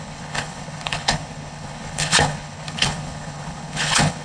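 WIXOSS trading cards being slid off one another in the hand, giving a few soft, faint card flicks at uneven intervals, the clearest a little over two seconds in and about four seconds in. A faint steady low hum lies underneath.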